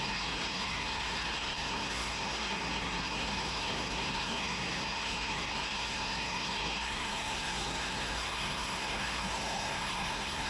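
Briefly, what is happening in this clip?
Sawmill band saw running and ripping keruing hardwood lengthwise, a steady continuous sawing noise with a faint whine.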